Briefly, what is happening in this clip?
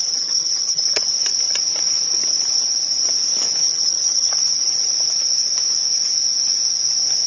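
Insects chirring in a steady, unbroken high-pitched drone, with a few faint clicks and rustles of leaf litter as mushrooms are dug out by hand and knife.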